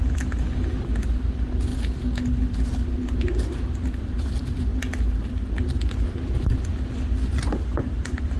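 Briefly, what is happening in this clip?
Budgie cracking and husking spray millet seeds with its beak: faint, irregular small clicks and crackles, over a low steady hum.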